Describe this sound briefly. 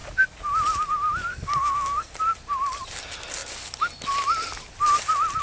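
A man whistling a little tune through his lips: a string of short, wavering, trilled phrases with brief gaps between them.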